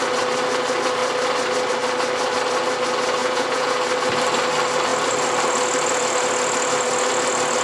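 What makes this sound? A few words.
milling machine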